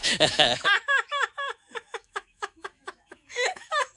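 A man laughing heartily in short repeated bursts, louder near the end.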